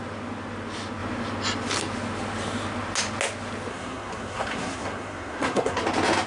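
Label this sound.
clicks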